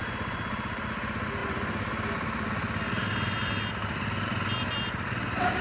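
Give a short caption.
Motorcycle engine accelerating hard.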